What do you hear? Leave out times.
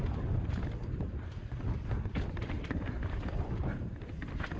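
Mountain bike ridden fast down a rough downhill race trail, heard from a helmet camera: constant wind buffeting on the microphone with tyre noise on dirt and frequent sharp rattles and knocks from the bike over rocks and roots.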